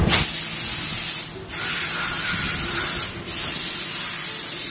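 Loud hiss of a compressed-air jet at a brake pad press, in three long blasts of about a second and a half each with short breaks between.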